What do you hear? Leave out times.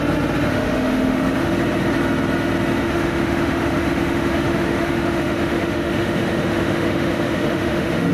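A 6.2-litre LS3 V8 with a VCM 532 cam, swapped into a Toyota 80 Series Land Cruiser, running under load on a chassis dyno.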